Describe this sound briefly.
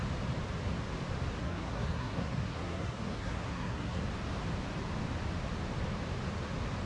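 Waterfall pouring onto rocks, with the creek rushing over stones below: a steady, even rush of water with no change in level.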